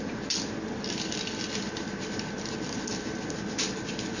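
Cinnamon topping sprinkled from a plastic measuring cup onto baked cereal crumbs on a lined sheet pan: faint, scattered pattering with a couple of short, sharp rustles, one about half a second in and one near the end.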